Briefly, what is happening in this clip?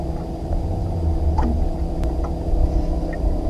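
Steady low hum of a boat motor under a low wind rumble, with a few faint scattered ticks.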